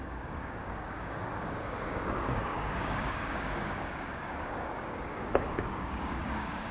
Dvorakova ulica, Maribor, Slovenia - corners for one minute
one minute for this corner - Dvorakova ulica, by the street
8 August 2012, ~15:00